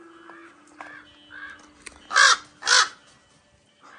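Crows cawing: a few faint caws, then two loud caws about half a second apart, a little over two seconds in.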